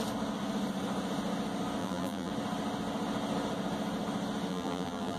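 Semi truck's diesel engine running steadily at low speed, heard from inside the cab as the truck rolls slowly forward.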